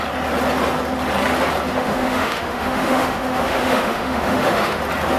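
Concrete mixer repurposed as a rotary tumbler, running: a steady motor hum under a loud, even rushing noise of ceramic media, crushed garnet grit and water churning in the turning drum.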